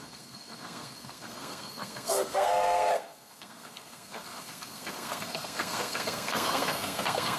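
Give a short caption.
Victorian Railways K class steam locomotive approaching.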